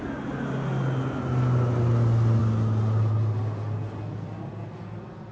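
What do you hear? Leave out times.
Crop-duster spray plane flying low overhead.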